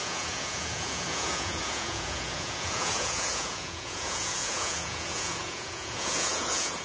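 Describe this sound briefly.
Pressure washer running, its water jet hissing steadily against styrofoam hydroponic panels as it strips off grime and algae, with a few swells and dips in loudness as the spray moves.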